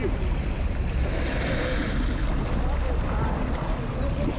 Rovinj, Croatia - seagulls and old people
seagulls searching for leftovers from the fish market, old people small talks, waves
29 December